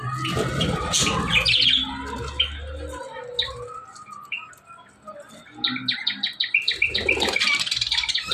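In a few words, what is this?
budgerigar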